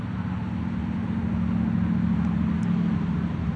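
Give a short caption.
Two Norfolk Southern diesel-electric freight locomotives approaching and throttling up after a slow-order speed restriction. Their low engine drone grows steadily louder.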